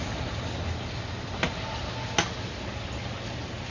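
Pork bubbling in a large steel pot of hot lard, a steady sizzle over a low rumble, with two sharp metal clinks from the long steel paddle, about a second and a half and two and a half seconds in.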